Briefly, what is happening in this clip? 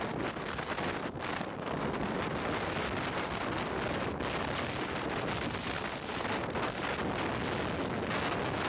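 Strong, gusty thunderstorm wind buffeting the microphone: a loud, steady rush with sudden gusts.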